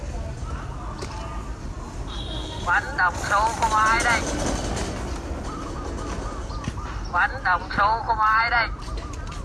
Speech > Solo speech
Bánh Đồng Xu Phô Mai Đây
Man sell food. Record use i Phone 7 Plus smart phone 2025.09.16 06:21
business, male, man, sell, voice